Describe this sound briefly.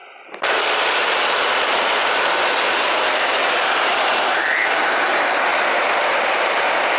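Peterson Pacific horizontal grinder running under load: a loud, steady mechanical noise of its engine and grinding mill, with ground wood pouring off the discharge conveyor.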